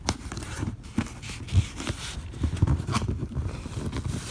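Cardboard box flaps being worked open by hand: rustling and scraping of cardboard with scattered small clicks.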